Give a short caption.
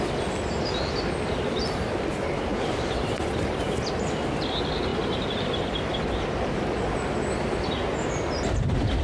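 Riverside ambience: the steady rush of a small river's flowing water with birds chirping now and then.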